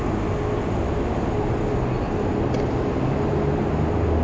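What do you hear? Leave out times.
Steady, loud rumbling street noise heard from a moving bicycle in city traffic, with a constant humming tone.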